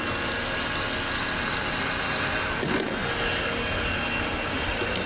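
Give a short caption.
Radio-controlled model boats running on open water, their motors giving a steady high-pitched whine.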